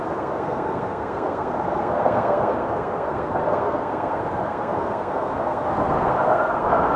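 Howling blizzard wind: a steady rush of gusting wind that swells about two seconds in and again near the end, with a faint high whistle over it near the end.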